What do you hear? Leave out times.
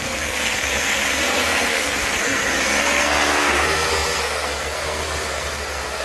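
Rotors of a large agricultural spraying drone running loud, a deep hum with a whine that rises and falls as the rotor speed changes during take-off and flight.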